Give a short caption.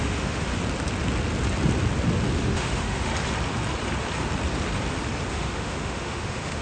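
Sea waves washing over dark rocks in the rain, a steady rushing noise with no single strokes.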